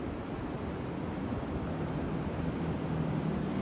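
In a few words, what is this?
ocean waves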